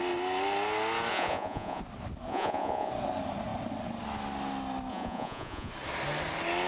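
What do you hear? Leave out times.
Lamborghini Aventador Roadster's 6.5-litre naturally aspirated V12 pulling hard through the gears, revs climbing and dropping sharply at each upshift.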